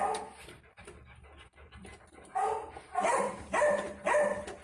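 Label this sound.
dog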